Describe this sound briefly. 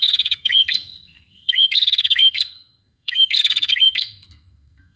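Caged female prenjak calling over and over.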